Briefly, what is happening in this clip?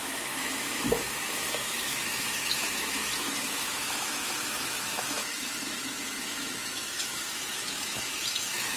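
Bathroom sink faucet running steadily, its stream splashing into the basin and over a rubber shark hand puppet held under it.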